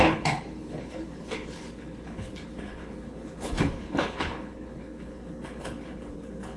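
A few short knocks and thumps in two groups, one just after the start and one about three and a half seconds in, with a faint steady hum between them.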